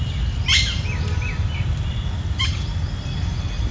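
Birds calling: two sharp, harsh calls about two seconds apart, with a few short chirps between them, over a steady low rumble.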